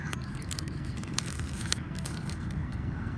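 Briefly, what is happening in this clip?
Crows cawing in short calls, often two at a time, over a steady low rumble of background noise.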